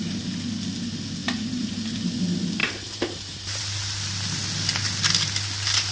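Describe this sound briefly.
Onions, sausage and capsicum frying in a pan.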